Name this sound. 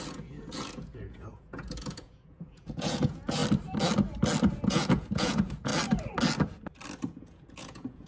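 drill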